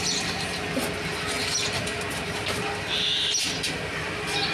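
A small bird chirping over and over in the background, short high chirps about once every second and a half, over steady street background with a few light clicks.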